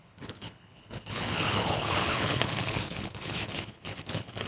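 A spatula stirring wheat-flour noodles in a kadhai. An even, noisy hiss from about a second in to about three seconds, then lighter, broken noises near the end.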